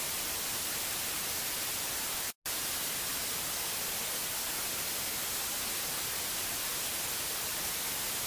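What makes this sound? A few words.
static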